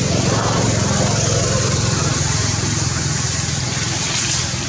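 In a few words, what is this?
rumble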